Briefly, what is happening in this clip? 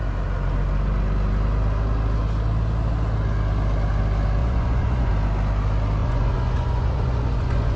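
Scania 124C dump truck's diesel engine pulling the loaded truck slowly over soft dirt.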